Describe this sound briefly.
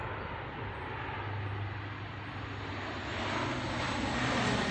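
Four-engine military turboprop transport, a C-130 Hercules, flying low overhead with a deep propeller drone.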